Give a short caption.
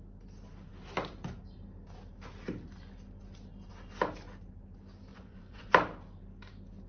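Kitchen knife slicing through watermelon and knocking on a wooden cutting board, about six chops at uneven intervals.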